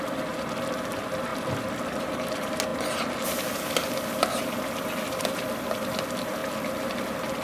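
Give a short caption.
Chili sauce bubbling and sizzling at a simmer in a steel pan over forge coals, with a few light clicks of metal utensils against the pan and a steady hum underneath.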